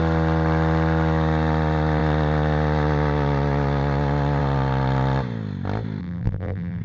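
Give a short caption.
Pit bike engine idling.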